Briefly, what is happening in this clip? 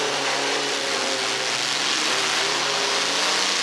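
Engines of several demolition-derby mini pickup trucks revving hard at once, their pitches rising and falling again and again as they drive and ram into each other.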